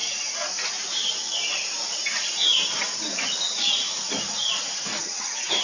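Outdoor woodland ambience: short high chirps repeat every half second to a second over a steady high-pitched insect-like hiss, with a few faint taps.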